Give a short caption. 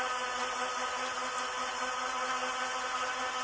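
Champion 3500 lb electric ATV winch reeling in cable under heavy load on a double-line pull, straining to drag a hung-up tree over; its motor and gear train give a steady whine.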